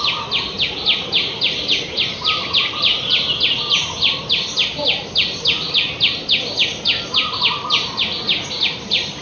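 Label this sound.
wildlife chorus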